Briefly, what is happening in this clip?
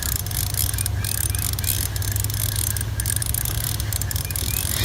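Ice-fishing reel clicking faintly in short spells as a hooked fish is played on the line, over a low steady rumble.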